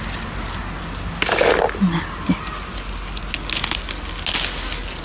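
Soft crackles and rustles of a currant bush as ripe currants are stripped from the stems by hand, with a few small clicks about one and a half seconds in and again near the end.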